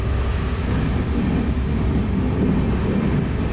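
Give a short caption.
Passenger train running at speed: the steady rush of wind and rail running noise, heard from outside the side of the coach.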